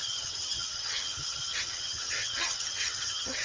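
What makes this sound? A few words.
insects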